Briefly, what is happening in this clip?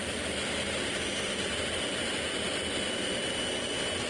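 BAC Jet Provost in flight, heard from inside the cockpit: its Viper turbojet and the airflow make a loud, steady rushing noise.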